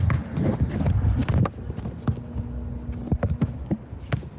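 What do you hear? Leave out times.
Basketball bouncing on a hard outdoor court, as a string of sharp, irregularly spaced bounces.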